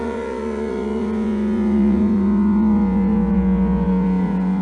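A Yamaha YZF-R1's inline-four and the dyno roller spinning down after a dyno pull. It is one loud, steady pitched drone that falls slowly in pitch, like a siren winding down.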